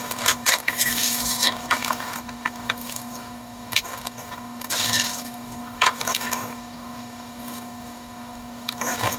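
Water being poured, first from a jug into a measuring cup and about four seconds in from the cup into a nonstick saucepan, with clicks and knocks as the containers are handled and set down.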